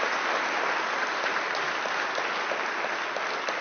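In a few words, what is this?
applause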